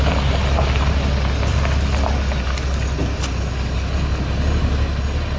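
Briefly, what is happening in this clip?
Convoy vehicles driving past on a dirt road and pulling away: a steady low engine hum over road noise, slowly fading.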